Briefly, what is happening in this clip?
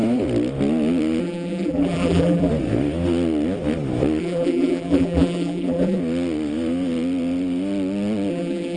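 KTM MX2 motocross bike engine racing hard, revving up and falling back over and over as the rider shifts through the gears and brakes for turns, heard close up from the rider's helmet camera.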